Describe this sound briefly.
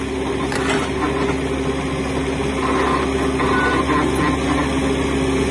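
Engine of a tree-removal machine running steadily.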